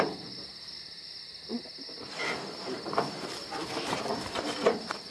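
Crickets trilling steadily in the night, a continuous high chirring, with scattered sharp knocks over it, the loudest just after the start and near the end.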